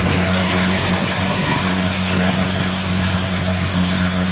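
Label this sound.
combine harvester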